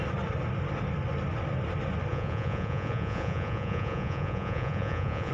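A river boat's engine running steadily: a constant low drone with no change in level.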